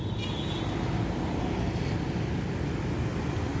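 Steady low rumble of road traffic going by.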